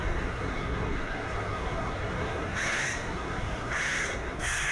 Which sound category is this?
Soundscapes > Nature